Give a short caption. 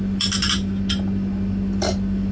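Metal spoon clinking and tapping against a ceramic dish while chicken filling is spooned out, a couple of dozen irregular sharp clinks, over a steady low hum.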